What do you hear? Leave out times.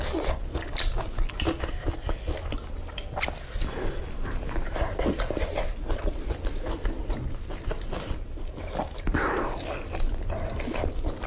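Two people eating by hand close to the microphone: steady chewing with many sharp, wet mouth clicks, over a low steady hum.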